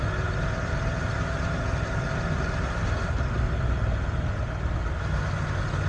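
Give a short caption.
Honda NC750X parallel-twin motorcycle engine running steadily under way, with wind noise.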